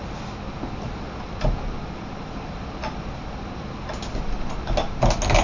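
A few scattered clicks, then rapid computer keyboard typing from about three and a half seconds in.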